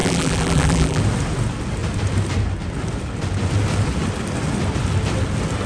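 Heavy rain pouring down in a thunderstorm, a dense steady hiss over a strong low rumble.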